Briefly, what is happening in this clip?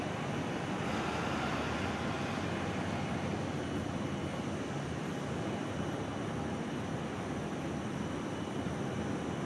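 Airbus A320 jet engines droning as the airliner comes in to land, touches down and rolls out on the runway.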